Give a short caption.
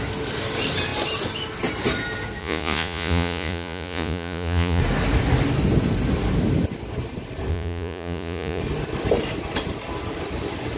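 Replica heritage electric streetcar running on street track, heard from inside the car: a steady low rumble of wheels on rail under a constant hum.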